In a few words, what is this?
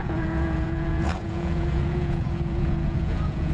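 race car engine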